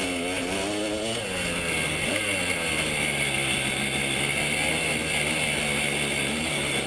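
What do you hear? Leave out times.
2009 KTM 300 EXC Sixdays enduro motorcycle's two-stroke engine revving up and down over and over as the throttle is opened and closed while riding, heard close up from a camera on the handlebars.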